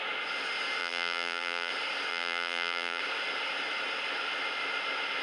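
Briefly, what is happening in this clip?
Class 56 diesel locomotive sound played by a DCC sound decoder through an EM1 speaker in a model locomotive.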